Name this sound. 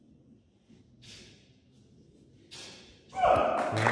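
crowd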